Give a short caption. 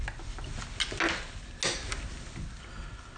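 Irregular clicks and knocks of a rubber coolant hose and its plastic quick-disconnect being wiggled back and forth on the thermostat to work it loose.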